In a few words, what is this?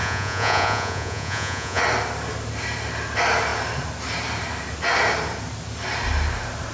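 breathing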